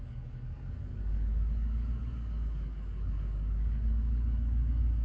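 Low, steady rumble of a vehicle driving, heard from inside the cab.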